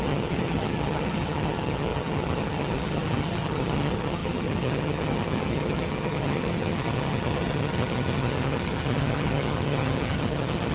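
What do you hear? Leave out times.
Four-cylinder sport motorcycle engine running at steady high revs while cruising, over rushing wind noise.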